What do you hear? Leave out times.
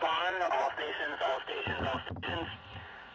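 Marine VHF radio.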